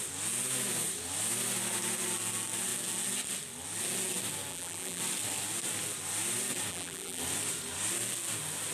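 Husqvarna 542RBS 42cc two-stroke backpack brush cutter running at high throttle. Its pitch dips and recovers about once a second as the 2.4 mm nylon line sweeps through thick, tall grass.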